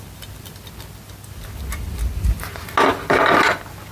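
Hands handling the plastic parts of a disassembled power folding mirror: faint light clicks, then a brief, louder scraping and rattling of plastic about three seconds in as the mechanism is fitted into the mirror housing.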